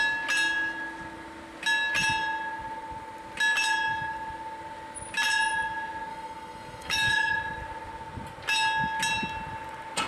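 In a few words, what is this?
level crossing bell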